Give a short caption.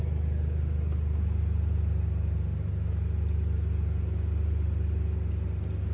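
A steady, loud, low machine drone with a constant hum.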